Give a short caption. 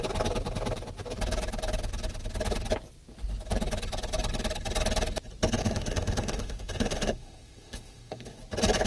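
Fine-toothed hand backsaw cutting boxwood.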